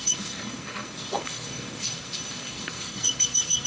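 Xiaomi Yi action camera beeping through its clear waterproof case. A quick run of short, high beeps comes right at the start as recording is stopped. A longer, evenly spaced run of about six beeps comes near the end as the camera is switched off.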